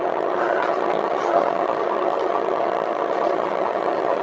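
Inside a MAN Lion's City G articulated city bus: a steady running sound of the bus with a constant hum of several tones over an even rush.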